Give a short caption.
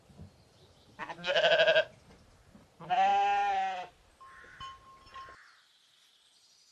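Sheep bleating.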